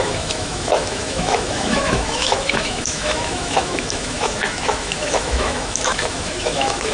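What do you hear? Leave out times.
Close-up eating sounds of fufu and egusi soup eaten by hand: soft wet chewing and lip-smacking clicks scattered through, over a faint steady hiss.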